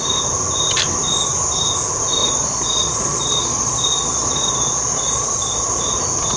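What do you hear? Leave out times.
Steady insect chorus of cricket-like callers.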